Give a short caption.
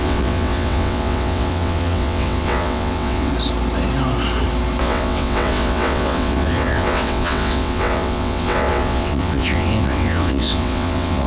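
A steady electrical hum from clinic equipment under soft handling noises.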